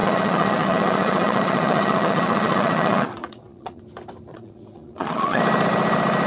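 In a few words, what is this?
sewing machine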